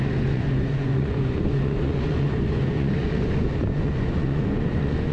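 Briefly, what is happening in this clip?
Snowmobile engine running steadily at cruising speed, its pitch rising and falling a little with the throttle, with wind noise on the microphone.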